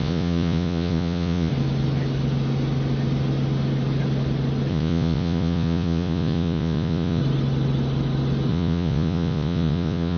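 Robinson R44 helicopter in flight, heard from inside the cabin: a loud, steady drone of engine and rotor with a strong low hum that does not change.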